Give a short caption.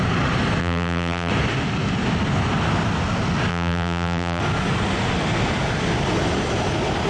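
Airbus A330-200's Rolls-Royce Trent 700 jet engines at takeoff thrust through the takeoff roll and liftoff: a loud, steady roar carrying the ragged buzzsaw tone of fan blade tips running supersonic.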